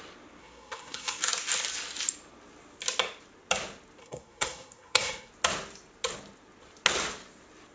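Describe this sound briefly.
Chef's knife cutting a red onion on a wooden cutting board.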